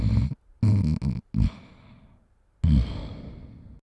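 A man snoring: one snore ends about half a second in, a second comes about a second in with a short catch after it, and a third starts near the end and trails off.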